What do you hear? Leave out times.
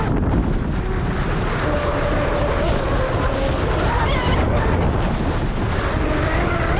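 Onboard sound of a Pro Boat Blackjack 42 RC catamaran at speed: the brushless electric motor whining, its pitch wandering up and down with the throttle, over a loud rush of water and wind on the boat-mounted camera.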